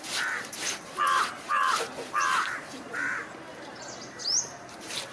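A crow cawing five times in quick succession, the middle caws loudest, with a single short rising chirp from a smaller bird near the end. Faint scratchy strokes of a fish being scraped along a boti blade run underneath.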